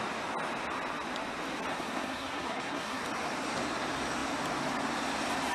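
Alstom Citadis tram approaching on a curve: a steady rolling rumble that grows gradually louder, with a steady high tone coming in near the end.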